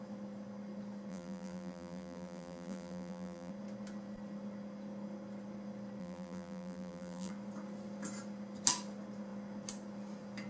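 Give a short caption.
A few light metallic clicks and a brief scraping rub as small screws and the tip parts of an epee are worked loose with a screwdriver over a metal magnetic parts bowl.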